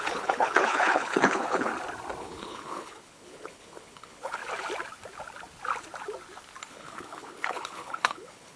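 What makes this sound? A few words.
fish splashing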